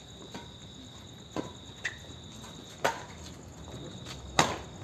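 Badminton rackets striking the shuttlecock in a fast rally: about six sharp smacks, some in quick pairs, the loudest about four and a half seconds in. Crickets chirr steadily underneath.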